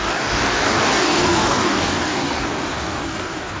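A car passing by on the road: tyre and engine noise swelling to a peak about one and a half seconds in, then fading away.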